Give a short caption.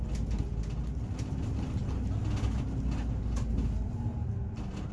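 City bus driving, heard from inside its cabin: the engine and drivetrain run with a steady low rumble and an engine note that shifts as the bus changes speed.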